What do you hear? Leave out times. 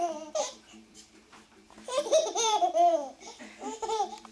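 Six-month-old baby laughing out loud in three bursts.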